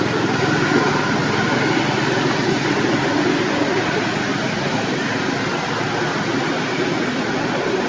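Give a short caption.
Steady outdoor background noise, an even hiss with faint, indistinct voices in the distance.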